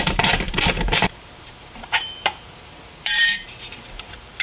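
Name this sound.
ratchet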